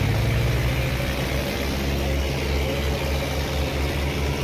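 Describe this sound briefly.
Diesel tractor engine running loudly and steadily.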